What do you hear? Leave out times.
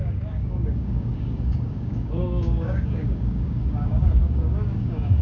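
Steady low rumble inside a Vande Bharat electric train coach as it rolls slowly, with voices talking over it.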